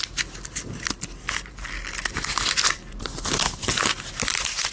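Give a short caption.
Crinkly packaging being handled: crumpled and torn in a long run of dense crackling.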